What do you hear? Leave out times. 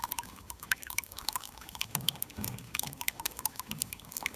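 Shallow water running over stones: a steady trickle with many quick little splashes and an occasional low gurgle.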